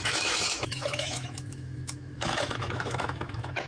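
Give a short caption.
Food containers being handled and closed.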